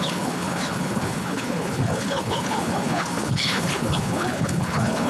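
A flock of seagulls calling, many short overlapping calls, with one louder sharp sound about three and a half seconds in.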